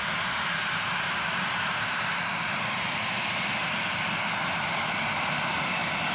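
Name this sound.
jet engine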